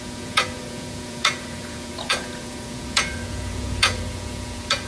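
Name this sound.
clockwork mechanism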